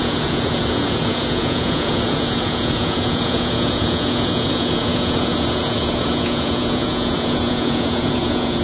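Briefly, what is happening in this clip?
Outdoor evening ambience by a lake: a steady high-pitched chorus of insects over a low steady hum.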